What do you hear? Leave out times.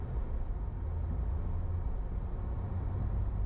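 A car driving on city streets: a steady low rumble of engine and tyre noise.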